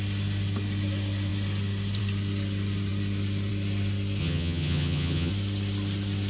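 Drain pump of a Samsung WF8750LSW1 front-load washing machine running during the drain cycle: a steady, even hum with a low tone and its overtones.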